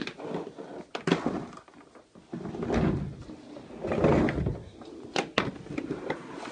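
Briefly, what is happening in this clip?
Scattered knocks, clatters and rustling from handling a vacuum cleaner and the phone filming it, with the vacuum's motor not running.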